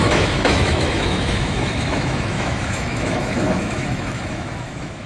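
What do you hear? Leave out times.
A train passing on its rails.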